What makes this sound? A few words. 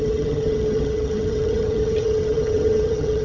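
frozen fruit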